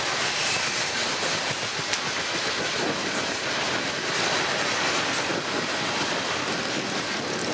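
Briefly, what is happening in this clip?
Coal train's hopper cars rolling past close by: steel wheels running on the rails with a steady, loud noise.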